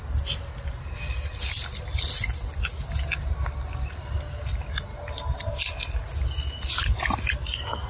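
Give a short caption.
A macaque biting into and chewing a round yellow fruit, with faint, irregular small crunches and wet clicks throughout, under a steady high tone.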